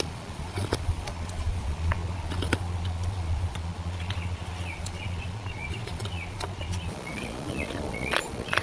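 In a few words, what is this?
knife carving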